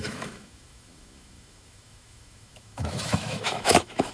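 Brief handling noise, then about two seconds of near silence, then rustling and light knocks from about three seconds in as packaging and unboxed items are handled.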